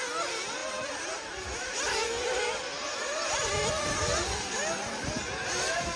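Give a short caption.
Several 1/8-scale nitro RC buggy engines revving. Their overlapping high whines keep rising and falling in pitch as the cars accelerate and lift off.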